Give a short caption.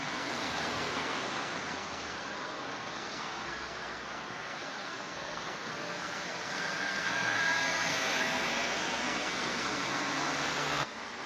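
Urban road traffic: cars and a city bus driving through a junction, a steady rumble of engines and tyres that swells as vehicles pass close, loudest in the later part with a faint high whine.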